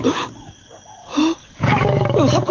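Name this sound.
lion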